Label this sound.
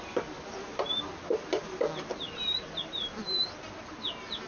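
chicken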